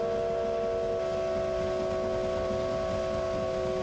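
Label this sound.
steam whistle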